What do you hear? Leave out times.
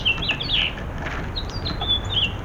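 Small songbirds chirping faintly.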